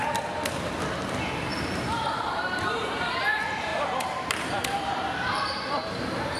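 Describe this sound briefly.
Basketballs bouncing on a hardwood gym floor in repeated knocks, echoing in a large gym, with players and spectators calling out over them.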